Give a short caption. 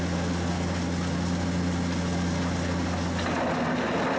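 Jenz HEM 561 Z wood chipper running with a steady hum.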